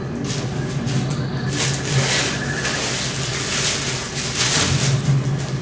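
Thin white wrapping rustling and crinkling as it is pulled off a small statue part by hand, unevenly and loudest in the middle.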